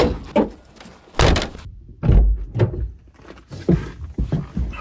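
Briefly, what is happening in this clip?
SUV camper being packed up: wooden slide-out drawers and gear knocking and sliding into place.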